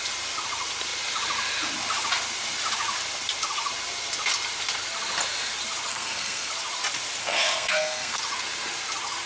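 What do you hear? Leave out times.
Food frying quietly in oil in an iron wok.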